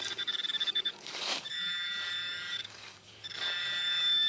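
Handheld metal-detecting pinpointer alarming on metal in the soil: a fast pulsing high beep for about a second, then a steady buzzing tone, a short break, and the steady tone again. A brief scrape of soil is heard between the tones.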